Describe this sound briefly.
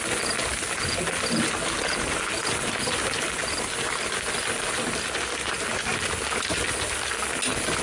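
A pair of donkeys pulling a cart at a walk on a gravel road: a steady crunch of wheels and hooves on gravel, with irregular sharp clicks and clinks from the harness and trace chains.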